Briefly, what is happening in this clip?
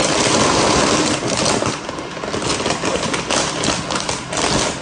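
Brown paper grocery bag rustling and a large bag of potato chips crinkling as it is pulled out of the bag and handled.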